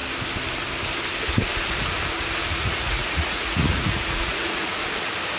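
Waterfall pouring into its plunge pool: a steady, even rushing hiss, with a couple of soft low thuds about one and a half and three and a half seconds in.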